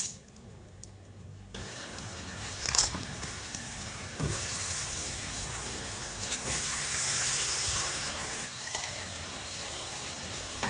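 Chopped tomatoes and cashews frying in oil in a pan, giving a soft sizzle that sets in about a second in. A metal spatula stirs them, with a few sharp knocks and scrapes against the pan.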